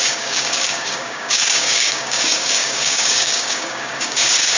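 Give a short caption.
Plastic cling wrap crinkling and rustling in irregular bursts as it is stretched and pressed over a plastic pitcher.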